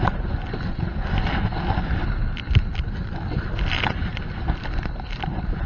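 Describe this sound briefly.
Choppy water splashing and slapping against the bow of a plastic Dagger kayak as it is paddled, with the paddle blades dipping in and spray pattering. Short sharp clicks and knocks run throughout.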